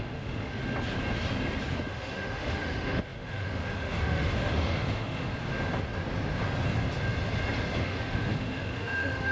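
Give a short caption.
Intermodal freight train cars rolling past: a steady rumble with wheels clattering over the rail joints, and a steady high-pitched whine running along with it.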